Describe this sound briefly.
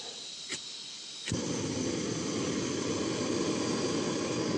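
Compact canister gas stove being lit.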